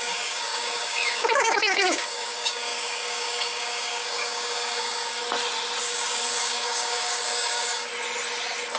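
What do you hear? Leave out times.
Heat gun blowing a steady stream of hot air, reflowing the solder under a replacement FPGA chip. It is a steady hiss with a faint whine, broken by a few brief louder clatters.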